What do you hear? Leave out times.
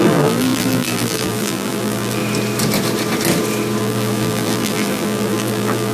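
Kitchen knife filleting a small bluegill on a plastic cutting board: scattered clicks and taps of the blade against the board and fish.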